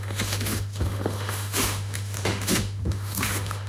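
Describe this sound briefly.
Glossy slime being stretched, folded and squeezed by hand with sequins, glitter, beads and clay mixed in, giving sticky crackles and clicks.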